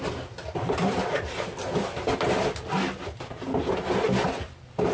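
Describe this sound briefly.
Someone rummaging through boxes and packaging in search of a small adapter: irregular rustling, scraping and knocking, with a few louder clattering bursts.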